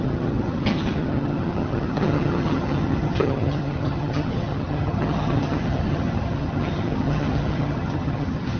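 Steady low mechanical rumble with a low hum, broken by a few light knocks.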